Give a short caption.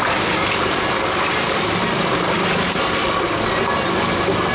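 Steady rushing background noise.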